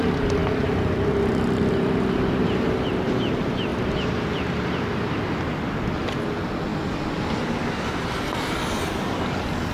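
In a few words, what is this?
traffic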